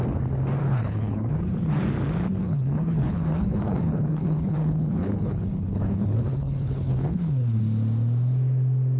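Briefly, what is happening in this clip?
Jet ski engine running under way on open water, its note mostly steady, dipping briefly and coming back up several times as the throttle is eased off and reopened. Water hiss and splashing go with it and swell at times.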